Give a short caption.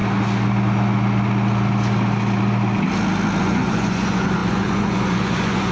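Steady industrial drone of steel plant machinery running.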